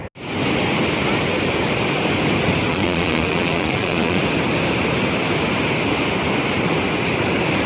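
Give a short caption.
Fast mountain river rushing over rocks in white-water rapids: a loud, steady roar of water.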